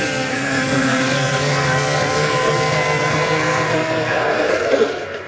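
Snowmobile engine running at high, steady revs, cutting in abruptly at the start and falling away about five seconds in.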